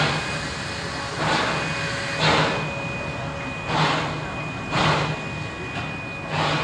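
Small steam tank locomotive chuffing slowly as it moves at walking pace: separate exhaust beats, a little uneven, about one a second.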